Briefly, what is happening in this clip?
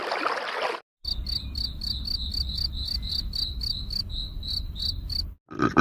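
A run of separate insect sounds.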